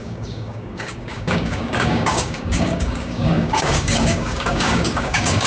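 Household handling noises: a string of soft clacks and rustles with one sharp knock about three and a half seconds in.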